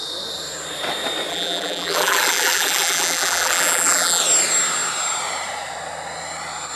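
FMS F-16 RC jet's 80 mm electric ducted fan whining in flight. Its pitch steps up sharply about one and a half seconds in and again about three and a half seconds in as the throttle is opened. It is loudest around the second step, then slowly fades.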